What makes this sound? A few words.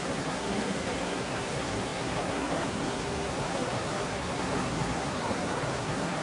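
river rapids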